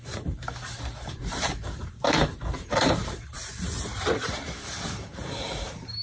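Fabric pieces being handled, folded and smoothed by hand on a cutting mat: soft rustling and brushing, with two louder knocks about two and two and a half seconds in, over a low steady hum.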